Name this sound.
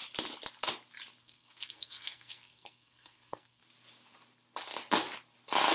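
packaging wrap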